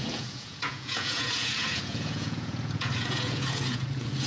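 Chicken, tomatoes and masala frying in oil in a large aluminium pot, sizzling as a steel ladle stirs them. The ladle knocks against the pot a few times, over a steady low hum.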